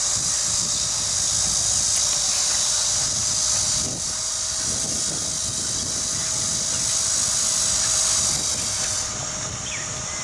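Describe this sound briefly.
Steady high-pitched outdoor hiss, with a faint steady hum and a low rumble beneath.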